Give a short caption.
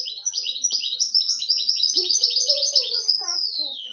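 Goldfinch × canary hybrid (mule) singing.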